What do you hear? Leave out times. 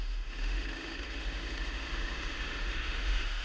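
Kart engine heard from on board, surging and easing off again and again as the throttle is opened on the straights and lifted for the corners, over a constant low rumble from the moving kart.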